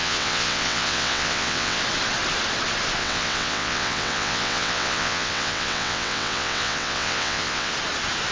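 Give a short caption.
Steady rain, a continuous even hiss.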